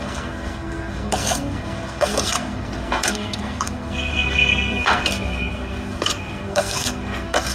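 Steel ladle clinking and scraping on a stainless steel plate as chopped vegetables are pushed off it, in a string of sharp clinks with a short metallic ring about halfway through.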